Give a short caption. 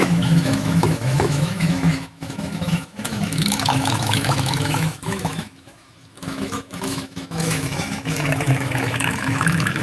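A small child splashing and scooping soapy wash water in a plastic bucket with a measuring jug, in irregular stop-start splashes and trickles.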